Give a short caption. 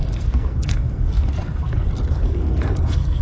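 A small hooked carp splashing at the water's surface as it is drawn into a landing net, in scattered short splashes and drips over a steady low rumble.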